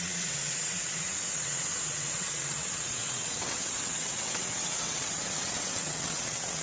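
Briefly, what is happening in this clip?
Competition pulling tractor's diesel engine running flat out as it hauls the weight sled down the track.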